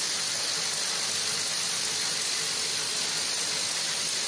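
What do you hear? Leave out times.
Tablet strip packing machine running steadily, its vibratory bowl feeder shaking tablets round and down into the feed chutes as a dense, even mechanical noise.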